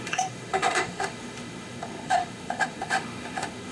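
Light, irregular clicks and taps from small parts being handled at a circuit board on a microscope stage, with a meter probe and fingers touching the board. There are about a dozen clicks, the loudest a little past two seconds in.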